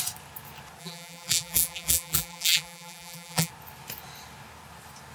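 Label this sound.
plastic bricks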